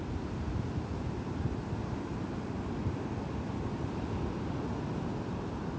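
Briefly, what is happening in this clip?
Ocean surf breaking and washing up a pebbly beach.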